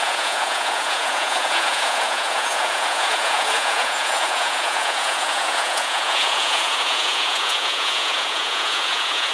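Water rushing steadily over a river weir built in stepped, horseshoe-shaped tiers: a constant even rush of falling water.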